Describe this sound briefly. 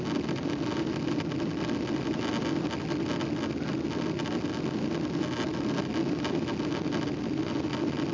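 Steady jet engine and airflow noise inside an airliner cabin as the plane climbs after takeoff.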